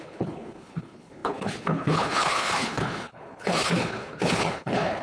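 Cordless drills driving screws into an extruded aluminum shower frame in several short runs, with knocks and rubbing of handling in between.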